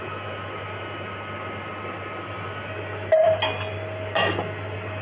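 Stainless steel container clinking sharply twice, each with a short metallic ring, about three seconds in and again a second later. A faint steady hum runs underneath.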